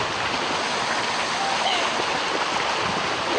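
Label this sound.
water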